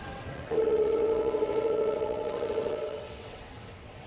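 A loud held tone with a few stacked pitches. It starts sharply just under a second in, wavers for about two seconds and then fades out, over a steady store background hum.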